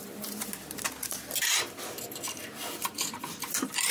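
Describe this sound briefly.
Hard floor tiles clinking and knocking against each other and the floor as they are handled and set in place, irregular sharp taps with quieter scraping between.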